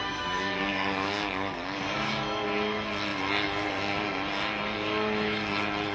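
Radio-controlled aerobatic model plane's engine and propeller, rising and falling in pitch as the throttle is worked during the first couple of seconds, then holding a fairly steady note.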